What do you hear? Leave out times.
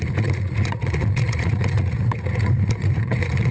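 Loud, steady low rumble of wind buffeting and riding noise on a mountain bike's onboard camera microphone, without a break.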